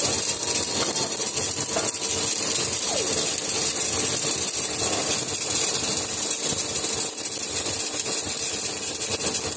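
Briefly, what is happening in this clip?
CO2 MIG welding arc crackling steadily on a continuous round seam, unbroken throughout, with a faint steady hum underneath.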